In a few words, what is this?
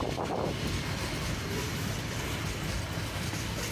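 freight train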